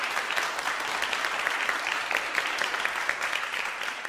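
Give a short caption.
Audience applauding.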